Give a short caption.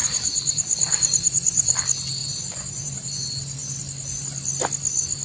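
Crickets chirping.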